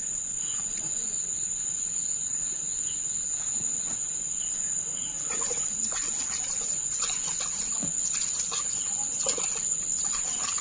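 Steady high-pitched night chorus of crickets, with a few faint short clicks and knocks in the second half.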